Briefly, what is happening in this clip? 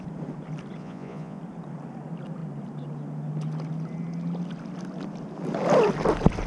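Moving water and wind with a steady low drone underneath.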